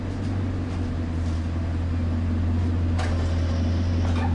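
Bugatti Chiron's quad-turbo W16 engine idling steadily with a low, even hum, and a couple of short clicks near the end.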